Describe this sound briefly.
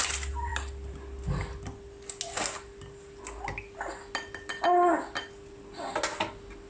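Tea biscuits being dipped in a bowl of juice and set down in a metal loaf pan: scattered light taps and clinks against the pan and the bowl, with a faint steady hum underneath.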